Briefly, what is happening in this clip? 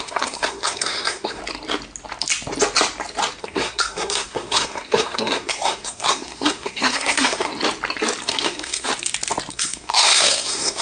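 Close-miked crunching and chewing of crispy fried chicken.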